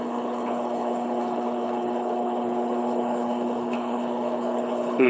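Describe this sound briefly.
Microwave oven running, a steady electrical hum at one fixed pitch.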